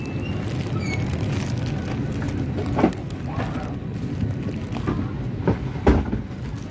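Airliner cabin ambience during boarding: a steady rush and hum of cabin air. Near the start comes a brief high tone, then a second, shorter one. After that, a handful of knocks and bumps come as the phone is carried down the aisle.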